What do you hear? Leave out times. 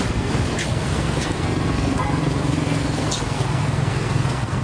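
Busy street ambience: the steady rumble of passing road traffic.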